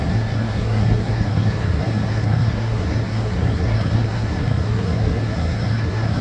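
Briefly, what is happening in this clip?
Scania K230UB bus's rear-mounted five-cylinder diesel engine idling steadily, heard from inside the passenger cabin while the bus stands still.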